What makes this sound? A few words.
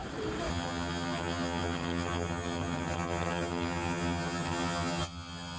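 bus engine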